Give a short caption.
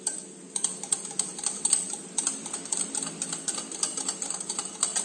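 Stainless steel wire whisk clicking rapidly against a glass bowl as flour is whisked into a batter of eggs, butter and curd.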